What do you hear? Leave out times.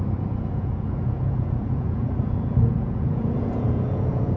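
Supercharged 6.2-litre Hemi V8 of a modified 900 hp Dodge Hellcat, heard from inside the cabin, cruising at highway speed.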